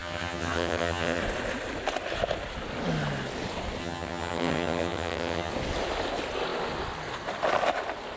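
Sea surf washing against the rocks of a breakwater, with wind buffeting the microphone. A couple of brief louder sounds come about two and a half seconds in and near the end.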